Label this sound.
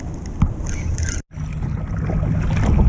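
wind and water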